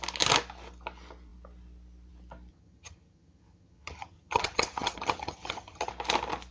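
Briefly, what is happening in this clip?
Clear plastic tobacco bag crinkling as it is handled and pulled open. The rustling comes in two spells.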